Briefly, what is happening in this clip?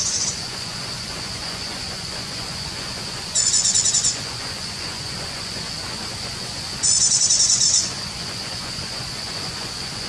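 Forest insect chorus: a steady high-pitched drone throughout, with five short, louder bursts of rapid high trilling over it.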